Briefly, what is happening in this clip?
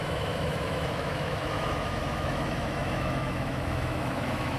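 Diesel engines of semi-trucks running steadily as the big rigs drive past one after another, with tyre and road noise.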